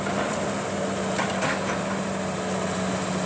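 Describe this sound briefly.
Cat 330B hydraulic excavator's diesel engine running steadily under load while its demolition grapple works the building, crunching and splintering debris.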